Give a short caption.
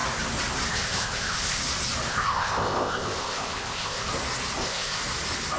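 Commercial pre-rinse spray nozzle jetting water onto plastic kitchenware in a steel sink.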